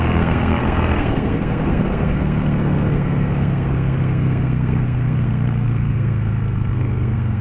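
Honda Shadow 600's V-twin engine running steadily while the motorcycle is ridden down the road, heard with wind and road noise at the rider's microphone. The wind noise eases a little under one and a half seconds in, while the engine's hum holds steady.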